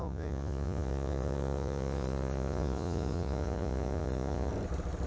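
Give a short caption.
Harley-Davidson Sportster 883's air-cooled V-twin running under way on the road. Its note drops and climbs again several times as the bike rides along.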